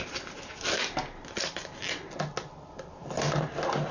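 Hands handling a cardboard kit box and peeling and pressing on a paper sticker: a string of short taps, crinkles and rustles, several to the second.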